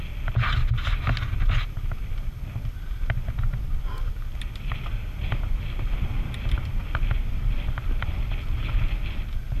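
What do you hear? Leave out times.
Santa Cruz Nomad full-suspension mountain bike descending a dry dirt singletrack: tyre noise on the dirt with frequent sharp clicks and rattles from the bike over bumps.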